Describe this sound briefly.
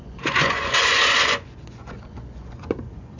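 Clicks and knocks from a disk and the drives of an old Packard Bell desktop PC being handled.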